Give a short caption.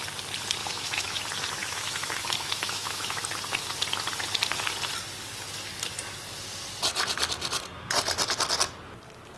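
Dal-batter fritters deep-frying in hot oil.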